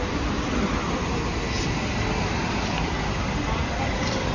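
Steady low rumble of road traffic and outdoor background noise.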